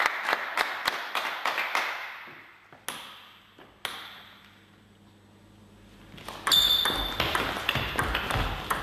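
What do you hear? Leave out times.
A table tennis rally.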